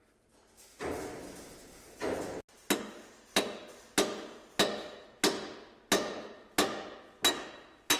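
Steel hammer striking a pin in a front loader's articulation joint, about eleven even blows at roughly one and a half a second, each ringing briefly off the steel, to drive the pin home. Before the blows come a scraping rustle and a single knock.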